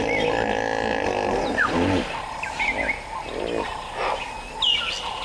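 A large wild animal's long, low, wavering call that ends about two seconds in, over bushveld background with birds giving short chirps and whistles.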